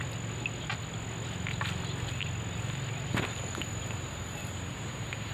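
Crickets chirring as one faint, steady, high-pitched tone, with a few scattered light clicks.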